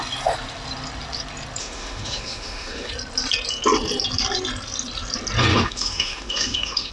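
Wet blended curry paste of onion, garlic, ginger, dried chillies and curry powder sizzling and crackling in hot oil in a frying pan, just added for sautéing. A knock about five and a half seconds in, with a lighter one a little before.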